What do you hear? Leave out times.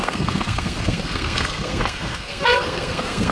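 Mountain bike ridden downhill on a dirt forest trail: wind buffeting the bike-mounted camera's microphone, with tyre roll and rattle from the bike over the rough ground.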